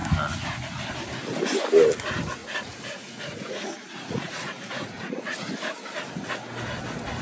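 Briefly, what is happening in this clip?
Dogs at play.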